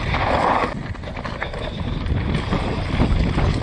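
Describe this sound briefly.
Mountain bike descending a rough dirt downhill trail: wind buffeting the camera microphone over tyre noise on dirt and roots, with repeated clatter and knocks from the bike over bumps.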